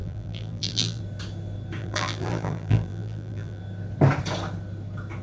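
Kitchen cupboard doors and drawers being opened, shut and rummaged through off to one side: a handful of knocks and short rattling clatters, the sharpest about two and a half seconds in and just after four, over a steady low hum.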